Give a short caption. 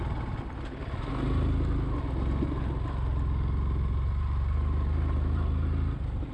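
Yamaha 150 cc single-cylinder motorcycle engine running steadily while riding along a gravel road, mixed with low rumbling noise.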